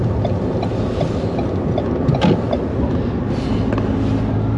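Car driving, with steady road and engine noise heard from inside the cabin. Faint regular ticking runs under it, and there is a single knock about two and a half seconds in.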